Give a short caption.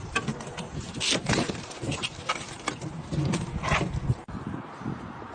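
Thin ice on a frozen swimming pool being broken up with a long pole: repeated sharp cracks and the tinkle of ice shards skittering across the surface.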